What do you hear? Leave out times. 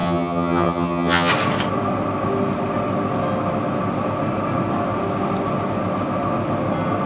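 Hair rustling in a few short bursts as a front roll of hair is pinned in place.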